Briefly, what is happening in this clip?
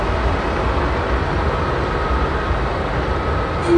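Steady low rumble of the Tren de la Fresa historic train running.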